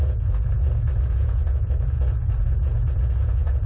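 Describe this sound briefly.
Wind buffeting the microphone of a camera on a Slingshot reverse-bungee ride capsule in flight, a steady deep rumble.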